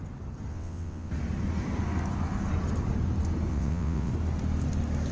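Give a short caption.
A car's engine running slowly with its tyres on wet pavement.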